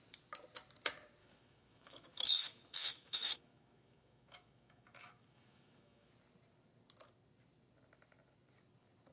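Hand ratchet with a socket loosening the 10 mm bolts that hold an ignition coil. Scattered light clicks come first, then three short loud bursts of ratcheting about two to three seconds in, then a few faint ticks.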